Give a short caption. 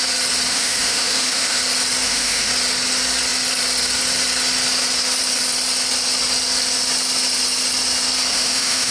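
Mueller Ultra-Stick immersion hand blender switching on and running steadily with an even motor hum, whipping a homemade lotion mixture in a stainless steel bowl.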